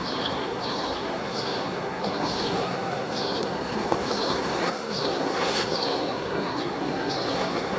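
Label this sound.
bird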